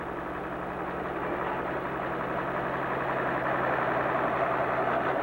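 International 1466 farm tractor's turbocharged diesel six running hard under full load while pulling a weight-transfer sled, growing steadily louder, then cut off abruptly near the end.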